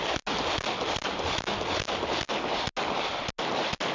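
Semi-automatic pistol firing a rapid, steady string of shots, about three to four a second, with the range echo filling the gaps between them.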